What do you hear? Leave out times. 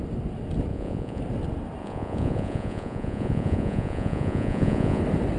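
Wind rushing over the microphone of a road bike descending at speed.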